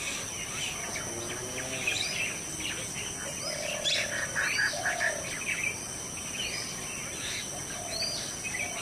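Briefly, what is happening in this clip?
Several birds calling and chirping in mixed birdsong.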